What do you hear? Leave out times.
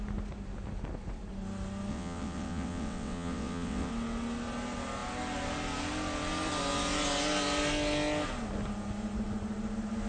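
Onboard sound of a Spec E30 BMW race car's straight-six engine at racing speed under load.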